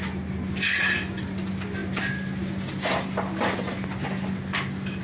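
Workshop room tone: a steady low hum with a few faint scattered knocks and clicks, the loudest about a second in.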